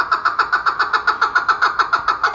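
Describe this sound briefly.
Chukar partridge calling: a long series of clucking notes that starts slow and separate.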